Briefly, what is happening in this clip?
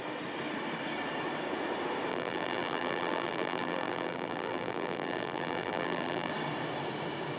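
Avanti West Coast Class 390 Pendolino electric train approaching and running past.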